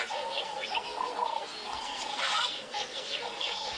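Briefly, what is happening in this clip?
Many birds calling together: a constant mix of chirps and short repeated calls, with several loud calls that sweep down in pitch.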